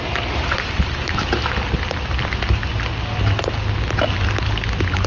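Metal hoe blade scraping and pushing wet mud and water along a shallow muddy channel, with irregular small clicks, scrapes and splashes.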